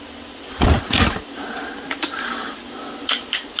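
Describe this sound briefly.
Handling noise from unpacking a boxed toy: scattered light clicks and taps.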